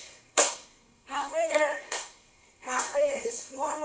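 A single sharp clap about half a second in, then a woman's voice in three short wordless bursts, the sound of exertion mid-workout.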